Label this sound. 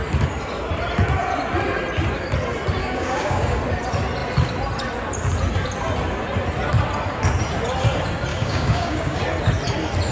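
basketball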